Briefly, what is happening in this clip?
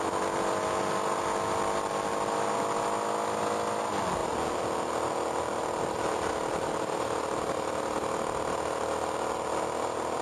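Motorcycle engine running under load while riding uphill, heard from a mirror-mounted camera; the revs climb.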